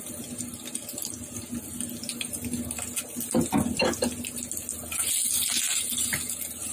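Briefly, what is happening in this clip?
Sliced onion, shishito pepper, garlic and curry leaves sizzling in hot oil in a frying pan.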